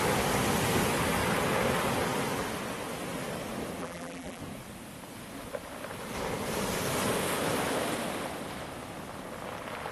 南興村, Dawu Township - Sound of the waves
Sound of the waves, Circular stone coast
Zoom H2n MS +XY
Taitung County, Taiwan, September 2014